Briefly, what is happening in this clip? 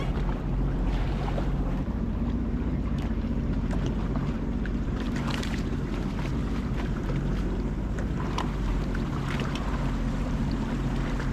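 Sea-Doo personal watercraft engine running steadily at idle, its pitch shifting slightly now and then as the craft creeps along, with wind on the microphone and water noise beneath.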